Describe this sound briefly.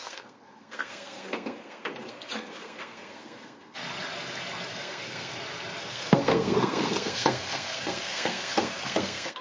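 Water running from a kitchen tap in several spells of steady splashing, with pots and utensils clattering in between.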